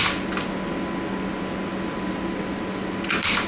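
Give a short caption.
A few faint, sharp clicks from a computer keyboard or mouse at the desk.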